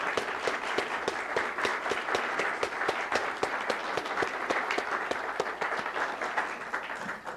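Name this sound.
audience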